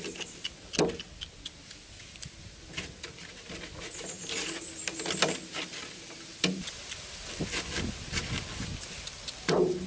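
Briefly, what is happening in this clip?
A metal digging blade chopping and scraping into dry, sandy soil: many quick strikes and grating scrapes.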